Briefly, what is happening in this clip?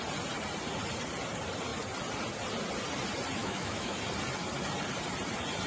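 Floodwater rushing through a street: a loud, steady noise of fast-flowing water.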